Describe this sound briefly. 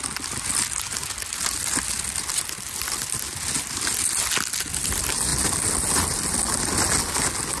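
Footsteps crunching through fresh snow, with wind buffeting the microphone: a steady rushing noise and low rumble, broken by many small irregular crackles.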